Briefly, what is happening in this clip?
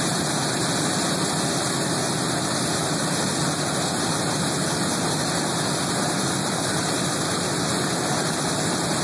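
Boeing B-17 Flying Fortress's Wright R-1820 Cyclone radial engines idling steadily, propellers turning.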